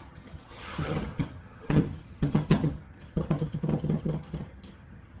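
A cardboard shipping case being opened and handled: a rustle of the flaps, then a quick run of knocks and scrapes of cardboard, stopping about four and a half seconds in.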